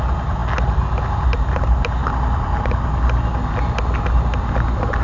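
Steady low rumble of a moving vehicle, with scattered light clicks and rattles.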